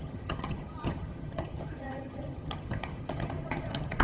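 Inline skate wheels rolling on rough asphalt, with an irregular run of sharp clicks and knocks as the skates set down and push off.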